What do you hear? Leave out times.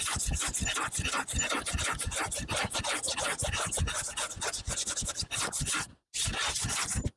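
Small hand plane taking thin shavings off a soft red cedar soundboard in quick repeated strokes.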